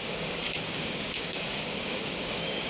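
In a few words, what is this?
bird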